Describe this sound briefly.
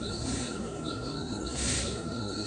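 Outdoor insect chorus.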